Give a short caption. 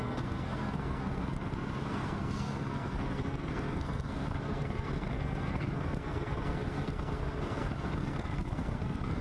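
Wind buffeting the microphone over the steady drone of a Yamaha Aerox scooter's engine at cruising speed.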